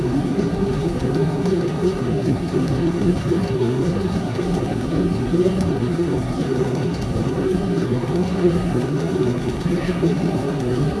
Muhlenberg College, West Chew Street, Allentown, PA, USA - Machine in the Basement of the Baker Center for the Arts
The sound of a machine behind closed doors in the basement of the Muhlenberg College Baker Center for the Arts.